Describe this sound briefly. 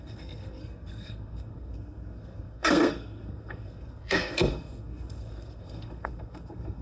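Espresso tamper and bottomless portafilter being handled on a granite counter.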